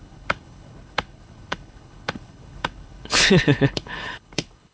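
Footsteps on a hard floor: six sharp, evenly spaced clicks at walking pace, then a short louder burst about three and a half seconds in and one last click before the sound cuts off abruptly.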